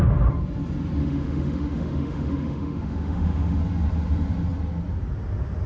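Another high-speed train passing close alongside, heard from inside a bullet train: a loud rush of air and rumble that dies away about half a second in. It gives way to the steady low rumble of the carriage running at speed.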